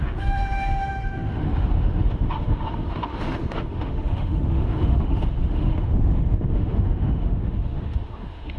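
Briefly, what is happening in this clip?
Wind rushing and buffeting the microphone of a camera carried on a mountain bike descending a trail, with occasional knocks and rattles from the bike over rough ground.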